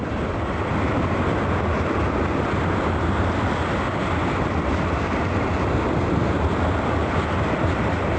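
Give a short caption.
Freight train going by.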